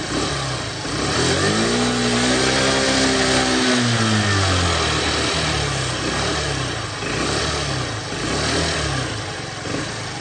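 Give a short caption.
Stock, brand-new Honda NSC 50 R scooter's 49 cc four-stroke single-cylinder engine, heard at the exhaust silencer, being revved with the throttle while standing still.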